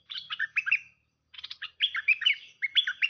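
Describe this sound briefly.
Caged decoy stripe-throated bulbul singing.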